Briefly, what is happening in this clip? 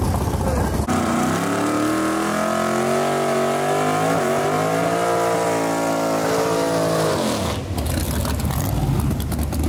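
Street drag cars' engines.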